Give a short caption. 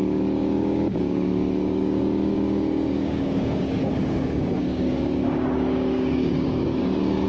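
Sport quad's swapped-in KTM Duke 790 parallel-twin engine under way.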